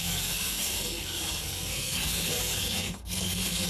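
Turbo Racing C73 1/76-scale micro RC car driving on a slippery tabletop track: a faint, even hiss from its tiny motor, gears and tyres rubbing on the surface, briefly cutting out a little past three seconds.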